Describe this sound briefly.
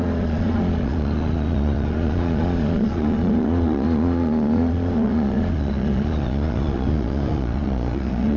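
Can-Am Outlander XMR 1000 ATV's V-twin engine running as it is ridden, its pitch rising and falling again and again with the throttle.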